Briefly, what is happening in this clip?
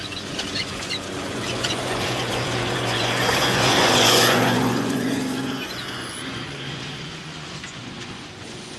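Two rally-raid competition vehicles passing at speed with engines working hard.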